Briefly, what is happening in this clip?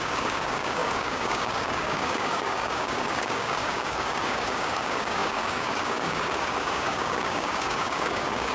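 Steady rain: an even, unbroken hiss with faint individual drop ticks scattered through it.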